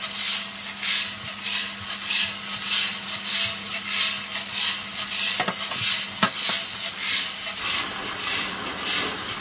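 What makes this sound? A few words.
coffee roaster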